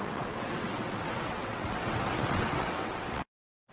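Heavy tropical-storm rain falling steadily, a dense even hiss. The sound drops out completely for a moment near the end.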